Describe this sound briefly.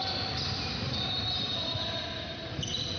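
Basketball game play: sneakers squeaking on the gym floor in many short high squeals, with a basketball bouncing.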